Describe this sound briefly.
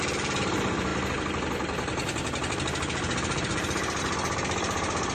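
Small inboard boat engine running steadily close by, with a rapid, even pulse.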